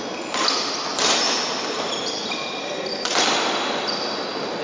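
Badminton rackets striking the shuttlecock during a rally: three sharp cracks, two close together about a second in and a louder one past the three-second mark, each ringing on in the hall's echo. Short high squeaks of shoes on the court floor come between the hits.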